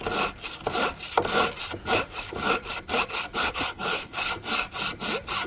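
Flush trim saw with set-free teeth cutting a 5/16-inch red oak dowel flush with the face of an oak leg, in even back-and-forth rasping strokes, about three a second.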